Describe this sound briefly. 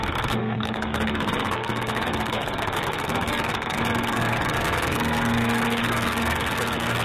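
Small model airplane engine running steadily and loudly, its propeller spinning.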